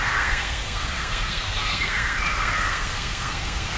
Bishops Sutton, Hampshire, UK - owls and jackdaws
This was made very early in the morning, with me and Mark both dozing in the tent and half-listening to the sounds of the early morning bird life. You can hear an owl a small distance away, our sleepy breathing, and the sound of some jackdaws. All muffled slightly by the tent... recorded with sound professionals binaural mics suspended from the top of the tent and plugged into my edirol r09.